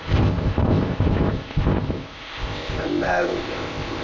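Strong wind buffeting the microphone over a rough open sea, with the rush of waves and the ship's wake underneath. A short burst of voice comes in about three seconds in.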